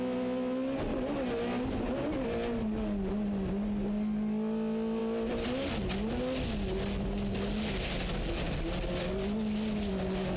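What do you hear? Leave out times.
Skoda Fabia Super1600 rallycross car's 1.6-litre four-cylinder engine, heard from inside the cockpit. It revs up and is held at steady high revs.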